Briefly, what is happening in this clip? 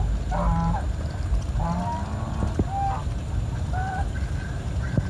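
Domestic geese honking.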